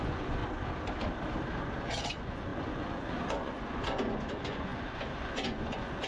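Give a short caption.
Car-transporter truck running steadily while the trailer's decks are shifted, with scattered metal clicks and knocks.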